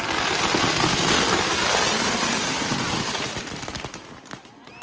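Firecrackers packed inside a burning demon effigy going off in a rapid, dense crackle of bursts that merge into one continuous blast. The bursts fade out about four seconds in.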